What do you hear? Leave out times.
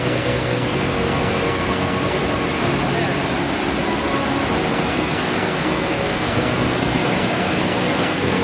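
Steady, loud rush of falling water from a waterfall close by.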